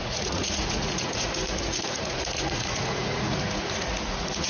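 Soy sauce and calamansi pan sauce sizzling and bubbling in a frying pan, with many small crackling pops.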